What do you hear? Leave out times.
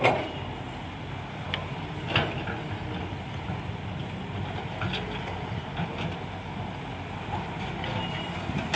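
Diesel engines of Cat 320C hydraulic excavators and dump trucks running steadily, with scattered clanks and thuds as soil and rocks are dropped from the bucket into a truck's steel bed.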